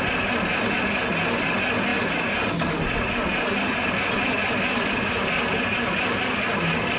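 Oliver 525 combine's gasoline engine being cranked over steadily by its starter with the choke pulled out, turning over without catching.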